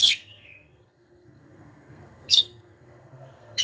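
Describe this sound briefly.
Javan myna calling: a string of sharp, harsh notes and clicks at irregular spacing.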